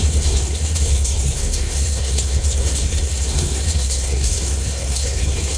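Kitchen sink faucet running a thin, steady stream of water into the sink, over a steady low rumble.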